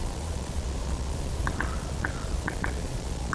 bad freienwalde/oder: freienwalder landgraben - the city, the country & me: woodpecker
a woodpecker, birds, barking dogs, bangers and a train in the distance
the city, the country & me: december 31, 2015